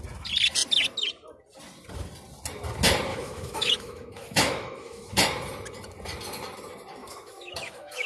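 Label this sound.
budgerigar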